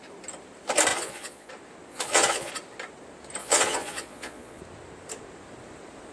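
Three pulls on the recoil starter of a Craftsman 522 snowblower's Tecumseh engine, each a short rasp of rope and cranking engine about a second and a half apart. The engine does not catch.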